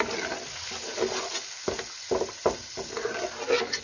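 Spice masala sizzling in hot oil in a pan while being stirred and roasted with a metal spatula. Several sharp scrapes and knocks of the spatula against the pan stand out over the steady sizzle.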